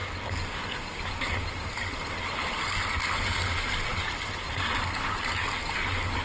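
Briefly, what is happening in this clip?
Sea water lapping and splashing against a kayak's hull and paddle, over a steady low rumble.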